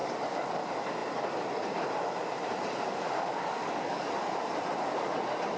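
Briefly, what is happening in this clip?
Keio 7000-series electric commuter trains running across a steel-girder railway bridge and along the track past close by, a steady train noise of wheels on rail.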